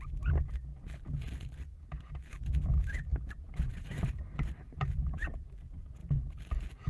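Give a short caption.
Wind gusting on the boat-mounted microphone as a low rumble, with scattered knocks and rustles from a Feva sailing dinghy's hull, sail and rigging as the crew shift about aboard.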